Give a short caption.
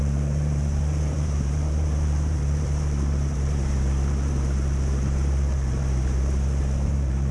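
Land Rover 110's engine running steadily under load as the vehicle wades through deep water, with the rush and splash of its bow wave.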